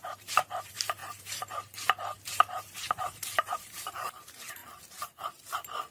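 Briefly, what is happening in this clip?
Whole tomatoes frying in hot oil in a black iron wok.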